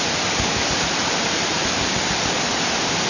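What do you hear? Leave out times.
Rocky stream water rushing over stones.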